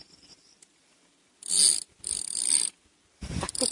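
Fishing reel drag ticking out line in two short bursts, then running on continuously near the end, the sign of a fish pulling line from the reel.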